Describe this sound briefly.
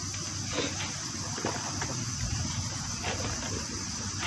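Steady high-pitched drone of insects, with scattered small clicks and knocks close by.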